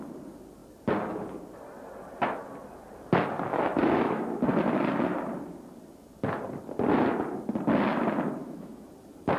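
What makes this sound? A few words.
fireworks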